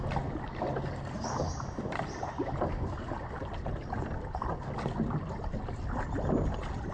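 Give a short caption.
Kayak paddle strokes: the blades dipping and splashing and water dripping and gurgling off them in irregular small splashes, over a low wind rumble on the microphone.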